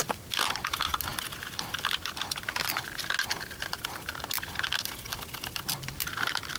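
Mostly near silence with scattered faint clicks and ticks: a small screwdriver turning screws out of a plastic battery LED puck light and the plastic housing being handled.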